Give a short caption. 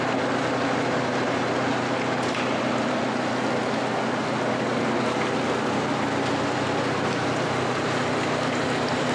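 Steady machine hum with a constant hiss, as of the motors of a homemade refrigeration and air-conditioning rig running.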